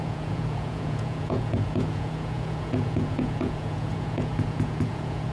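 Light taps and clicks on a hard plastic card holder as a trading card in it is handled and tilted, in three quick runs of three or four taps each, over a faint steady hum.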